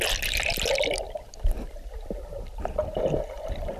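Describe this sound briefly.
Water churning and bubbling heard with the microphone underwater, muffled.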